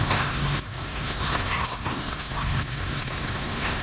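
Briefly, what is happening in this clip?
Brined red pepper strips frying in a little olive oil in a nonstick pan: a steady, high sizzle as the water from the brine cooks off.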